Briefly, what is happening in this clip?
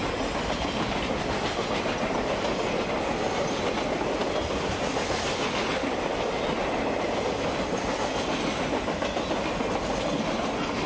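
Triple Crown RoadRailer trailers rolling past on their rail bogies: the steady, unbroken noise of steel wheels running on rail as the long freight train goes by.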